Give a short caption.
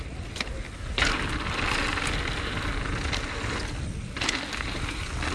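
Mountain bike ridden fast over dirt jumps and a wooded dirt trail: steady wind noise on the bike-mounted camera's microphone and tyres rolling over dirt, with frequent sharp clattering knocks from the bike over bumps and landings.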